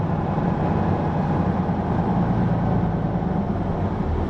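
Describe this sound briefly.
Hino PA-KR234J1 diesel city bus heard from on board while driving.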